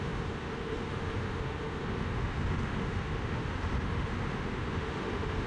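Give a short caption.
Steady riding noise from a motor scooter at road speed: the engine running under a constant rush of wind and road noise.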